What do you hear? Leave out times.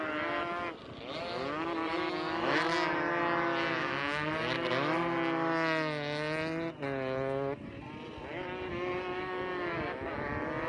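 Several two-stroke 140cc racing motorcycles running hard around the circuit. Their buzzing engine notes rise and fall over and over as the riders rev through the gears, brake for corners and pass close by.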